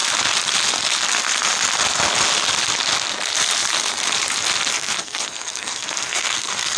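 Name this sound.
plastic bag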